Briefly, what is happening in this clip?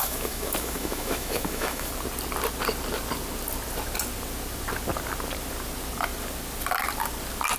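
Close-miked chewing and biting of seafood.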